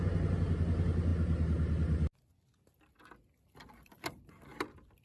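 A loud engine-like rumble with a steady low drone and a hissy layer over it, cut off abruptly about two seconds in. Then quieter handling noise with a few sharp clicks and knocks as a wooden gate's metal latch is worked.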